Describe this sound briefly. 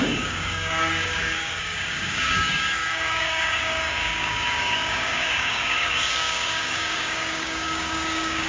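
Electric motor of a window-profile copy router running with a steady high whine as it machines a white window-frame profile.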